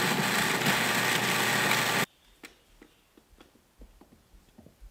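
Food processor running, its blade whirling flour, brown sugar and butter into a crumb topping, for a little over two seconds before it stops abruptly. Faint light ticks and taps follow.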